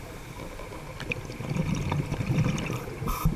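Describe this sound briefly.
A scuba diver breathing through a regulator, heard underwater.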